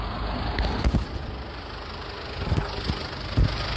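Ford Everest's 2.5-litre TDCi turbodiesel idling steadily with a low rumble, standard for this diesel. A few sharp knocks cut across it, the loudest pair about a second in and another near the end.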